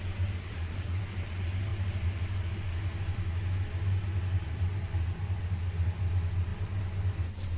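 A steady low rumble runs underneath throughout. Near the end comes a crisp crackling of foil muffin liners being handled.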